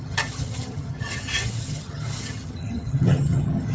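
A stalk broom sweeping a dusty floor, three or four short scratchy swishes. Near the end a brief low-pitched hum is the loudest sound.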